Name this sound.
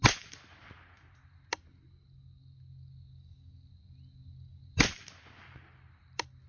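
rifle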